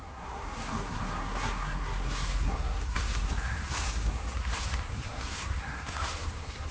La Vy des Pierres, Leschaux, France - près du poulailler
Col de Leschaux, l'angelus sonne près d'un poulailler .
France métropolitaine, France, 17 July 2021